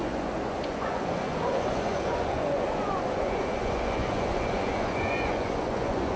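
City street ambience: a line of cars rolling slowly past, with a low murmur of voices from people standing along the pavement.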